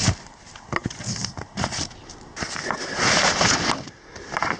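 A rope-tied canvas poncho bundle being untied and opened by hand: the heavy cloth and packed gear rustle, with several sharp clicks and knocks at irregular intervals.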